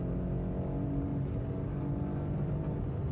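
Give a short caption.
Car engine heard from inside the cabin, pulling hard at speed on a race track, its pitch climbing in long sweeps and dropping back at gear changes several times, over heavy road and tyre rumble.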